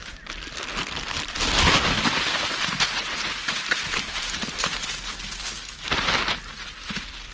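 Dry rustling and crinkling, with louder stretches about one and a half seconds in and again around six seconds in.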